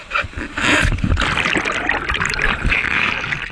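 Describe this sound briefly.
River water rushing and splashing over a natural rock water slide, right at an action camera.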